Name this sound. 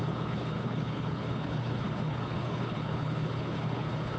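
metal lathe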